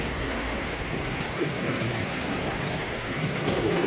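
A steady hiss of even background noise, with faint low voices murmuring in the room.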